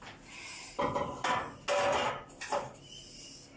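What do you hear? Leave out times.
Metal kitchen utensils clanking.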